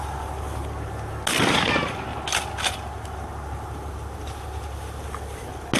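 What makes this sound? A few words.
shotgun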